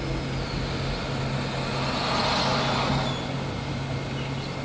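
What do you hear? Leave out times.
SEPTA PCC streetcar running on street track, heard from on board: a steady low hum and rumble.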